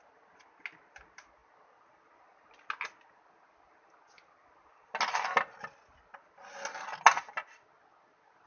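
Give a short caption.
Glass jars and tumblers clinking and knocking as they are picked up and set down on a shelf, in a few scattered taps.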